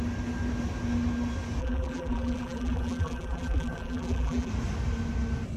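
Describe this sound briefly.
Union Pacific freight train's diesel locomotive air horn sounding a multi-note chord. It gives one long blast.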